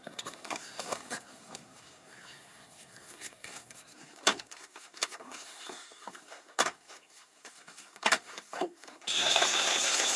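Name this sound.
cordless drill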